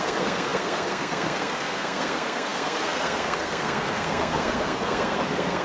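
Small waves washing and lapping around rocks at the water's edge, a steady wash, with one small click just after the start.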